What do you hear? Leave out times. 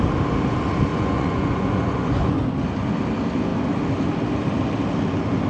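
Mack LR rear-loader garbage truck's diesel engine running at a steady raised idle with a steady hum, as when the rear packer is cycling.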